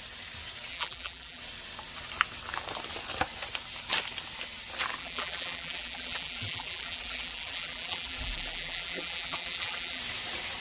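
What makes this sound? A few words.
frying pan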